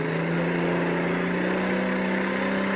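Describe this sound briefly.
Turbocharged diesel Pro Stock pulling tractor at full throttle pulling the sled.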